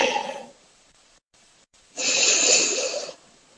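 A person breathing audibly during a yoga stretch: two slow breaths about a second long each, the first louder.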